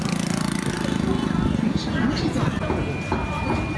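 A motorbike engine running close by, a rapid low pulsing. Voices of people in a busy street market come in over it from about halfway through.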